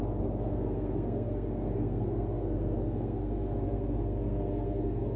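Steady low hum of background noise with no distinct events; the spices sliding onto the plate make no audible sound.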